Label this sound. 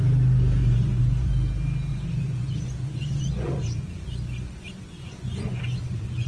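baby birds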